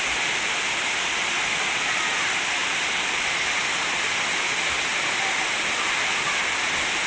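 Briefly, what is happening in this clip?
Dzhur-Dzhur waterfall: a steady rush of falling water.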